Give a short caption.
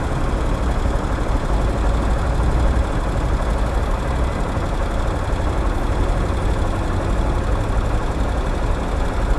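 A Honda NXR 160 Bros single-cylinder motorcycle engine idling steadily while the bike waits at a junction, with surrounding city traffic running.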